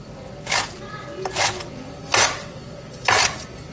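Chef's knife chopping cooked shrimp on a cutting board: four separate knife strokes, roughly a second apart.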